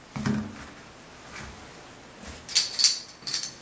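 Handling noise of aluminium escape hooks and rope: a soft rustle about half a second in, then a quick run of short, sharp clicks and taps near the end as the hooks are set down and moved on a carpet.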